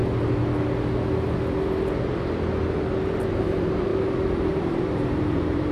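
Large ventilation fan running: a steady hum with a few even tones over a rush of moving air.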